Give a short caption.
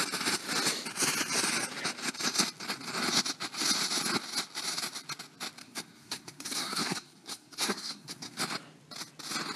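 A small Category 1 ground fountain firework burning.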